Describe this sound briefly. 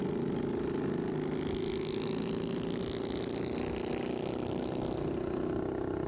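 Minibike's small engine running steadily at cruising speed, heard from on the bike, with rough wind noise underneath.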